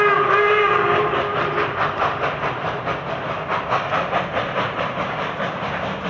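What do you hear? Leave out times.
Steam locomotives Reading & Northern 425 and CNJ 113, double-heading, working hard as they pull away, with steady, rapid chuffing from their stacks.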